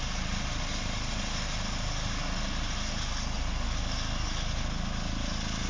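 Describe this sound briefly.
Eurocopter EC135 twin-turbine helicopter running on the ground with its main rotor turning, before lift-off. A steady turbine whine and rotor beat.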